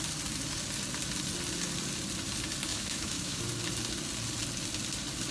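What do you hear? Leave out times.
Garlic and onion sizzling in olive oil in a nonstick frying pan.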